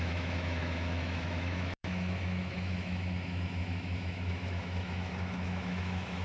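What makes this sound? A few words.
combine harvester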